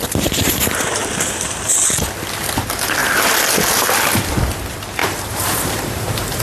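Plastic bags and cloth prayer mats rustling and crinkling as they are handled, with scattered small clicks and a brief louder rustle about one and a half seconds in.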